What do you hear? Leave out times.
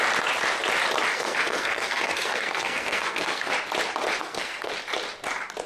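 Applause from a small audience and panel.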